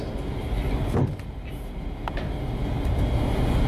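Steady low rumble of room noise during a pause in speech, with a short falling sound about a second in and a faint click a little after two seconds.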